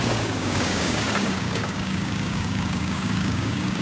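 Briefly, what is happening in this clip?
ATV engine running at low, steady revs while wading through a shallow creek.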